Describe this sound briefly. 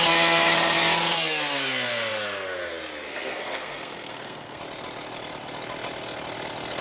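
Two-stroke petrol disc cut-off saw at full revs, its abrasive disc cutting through an aluminium ladder rail with a bright metallic hiss.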